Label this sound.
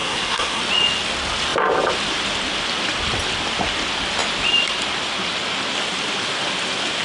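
circular saw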